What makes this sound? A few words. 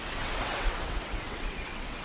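sea waves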